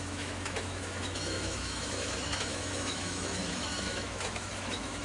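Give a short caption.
Small electric motors of toy conveyor belts humming steadily, with sand and small rock lumps sliding and rattling down the belts and chutes.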